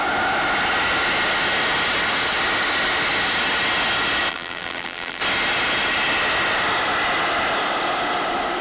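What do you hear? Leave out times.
Miniature turbine engine of a large RC model jet running loud, a rushing noise under a high whine.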